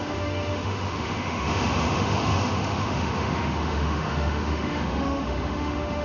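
Diesel locomotive passing close by, hauling a train of passenger carriages: engine running and wheels rolling on the track, loudest about one and a half to two and a half seconds in, then the carriages rolling steadily past.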